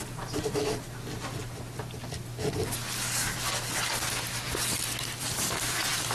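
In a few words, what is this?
room tone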